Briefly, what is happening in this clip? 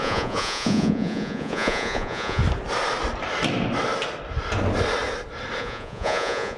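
A man breathing hard close to the microphone, in heavy repeated panting breaths from sprinting up eleven flights of stairs, with clothing and a cardboard box rubbing and rustling.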